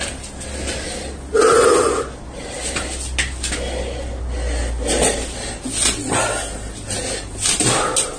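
A man breathing hard from exertion, with a sharp, forceful exhale about every second and a half to two seconds, the kind that comes with each kettlebell swing. The loudest breath is about two seconds in.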